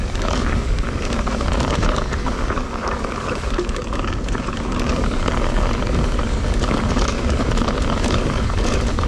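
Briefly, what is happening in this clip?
Mountain bike descending a dirt trail at speed: wind buffeting the microphone, with tyre noise and the rattle and clatter of the bike over the rough ground.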